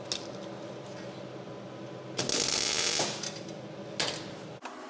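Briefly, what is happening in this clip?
MIG welder tack-welding a steel patch panel onto a car chassis frame rail.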